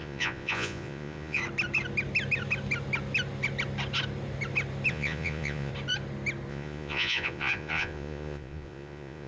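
Cockatiel chattering: a run of short, quick chirps, several a second, then a few louder, harsher calls about seven seconds in.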